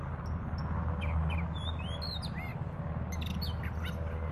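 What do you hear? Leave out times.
Two UH-60 Black Hawk helicopters flying low.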